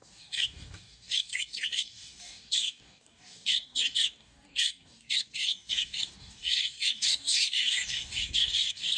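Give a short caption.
A flock of budgerigars chirping and chattering.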